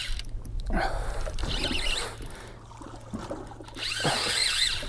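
Spinning reel working against a hooked fish on light line, with a steady low rumble of wind on the microphone.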